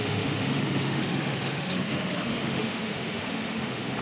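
A bird chirping faintly in a short run of quick high notes and downward-sliding whistles, about half a second to two and a half seconds in, over a steady outdoor hiss.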